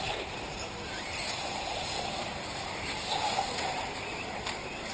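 Steady, faint running noise of radio-controlled off-road racing cars on a dirt track.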